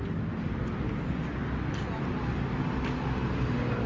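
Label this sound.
traffic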